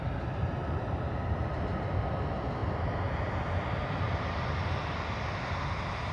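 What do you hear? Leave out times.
Boeing 737-800's CFM56 jet engines passing low overhead on final approach.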